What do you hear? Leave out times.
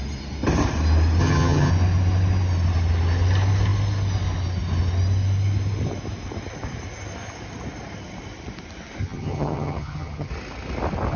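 Snow plows running on a snow-covered city street.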